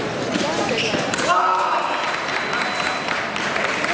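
Background chatter of many voices echoing in a large hall, with scattered sharp clicks and knocks, a cluster of them about one and a half seconds in and again near the end.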